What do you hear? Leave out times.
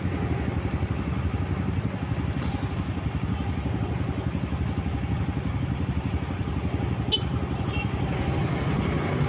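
Motorcycle engines and road traffic at a busy intersection: a steady low rumble of idling and passing vehicles.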